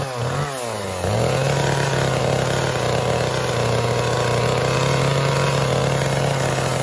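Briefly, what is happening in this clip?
Gas chainsaw running at high revs while cutting into a log.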